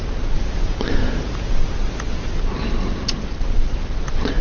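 About five short, sharp clicks at uneven intervals from tapping at a roulette betting table on a phone touchscreen, as the player tries to place a chip on a number.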